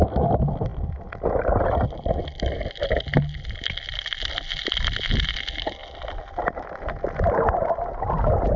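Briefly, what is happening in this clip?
Gurgling water and bubbles heard through a camera held underwater during a night dive, uneven and swelling.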